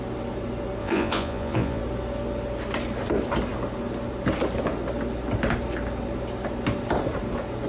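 Spoon knocking and clacking against a plastic mixing bowl while a pasta salad is stirred: irregular sharp clicks, starting about half a second in, the loudest of them near the start and in the middle.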